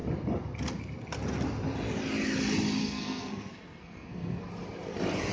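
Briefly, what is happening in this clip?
City street traffic heard from a moving bicycle: cars, buses and motor scooters passing, with wind rumbling on the microphone.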